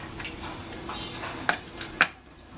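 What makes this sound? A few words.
clicks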